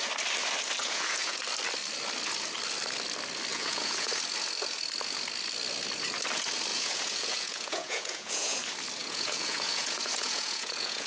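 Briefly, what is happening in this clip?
Mountain bike riding fast down a dirt singletrack: steady tyre noise on the dirt, broken by many sharp knocks and rattles as the bike goes over bumps and roots.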